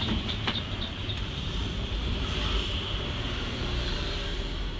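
Cabin noise inside a Mercedes-Benz OH 1526 diesel coach on the move: a steady low engine and road rumble. A quick, faint ticking, about three a second, fades out in the first second or so.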